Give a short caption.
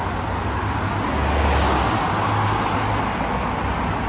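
City street traffic: cars and other motor vehicles running by in a steady wash of road noise.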